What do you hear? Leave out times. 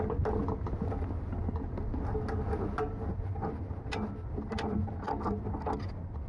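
Scattered light metal clicks and knocks of large slip-joint pliers being set on and adjusted around a fitting on a steel air-compressor tank.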